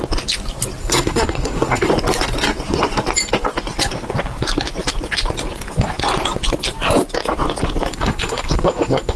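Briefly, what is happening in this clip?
Wet mouth sounds of eating enoki mushrooms in chili oil, close to a clip-on microphone: chewing and slurping of the mushroom strands, with many quick clicks and smacks.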